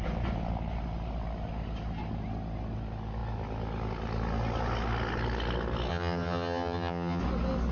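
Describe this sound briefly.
Steady low drone of a moving vehicle's engine and road noise.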